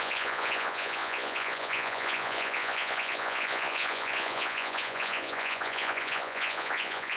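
Audience applauding, many hands clapping steadily at the close of a lecture.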